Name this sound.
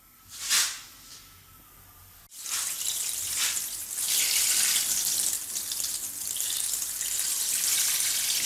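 tap water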